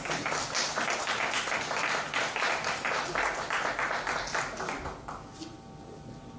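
Audience applauding, a dense patter of many hands that fades out about five seconds in. It gives way to a faint steady hum of a few level tones.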